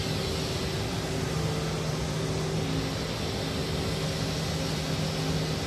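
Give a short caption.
Jet engines of an Airbus A320neo-family airliner idling at close range: a steady, loud hiss with a low, slightly wavering hum.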